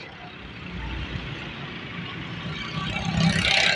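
KAI diesel-electric locomotive approaching at the head of a passenger train, its engine rumble growing louder, with a louder rush of noise about three seconds in.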